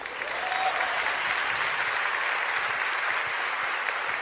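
Audience applause, a dense clapping that starts abruptly and holds steady; canned applause added at the end of the sketch.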